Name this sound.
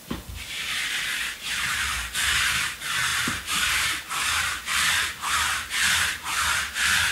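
lint roller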